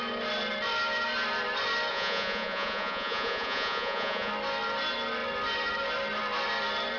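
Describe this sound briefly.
Church bells of the Cathedral of St. Domnius bell tower ringing a loud, continuous peal.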